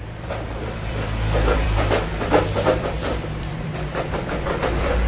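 Rolled paper lottery slips rattling inside a clear plastic jar as it is shaken, a dense irregular clatter that grows louder about a second in.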